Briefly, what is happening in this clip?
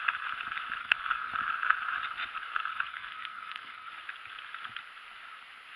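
Mountain bike rolling over a rough dirt trail: a steady rush of tyre and drivetrain noise, picked up at the handlebars, with scattered knocks and rattles from bumps.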